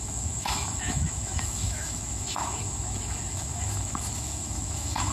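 Tennis ball struck by rackets in a rally: a sharp pock as the serve is hit, under a second in, then two more hits about two and a half seconds apart, with fainter knocks between them.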